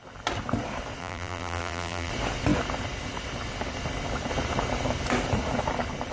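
Pan of chard and soybean-paste soup at a hard rolling boil, a steady dense bubbling, with three sharp clicks of a metal ladle against the pan spread through it.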